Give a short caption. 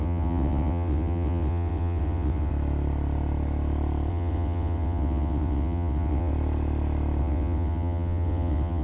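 Quad bike (ATV) engine running at a steady, constant note while being ridden slowly through tall weeds, with light crackling from stalks brushing the machine.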